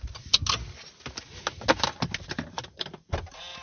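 Irregular small clicks, knocks and rustles inside a car cabin, over a low rumble.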